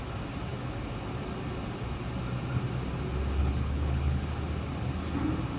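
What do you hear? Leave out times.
Steady background room noise.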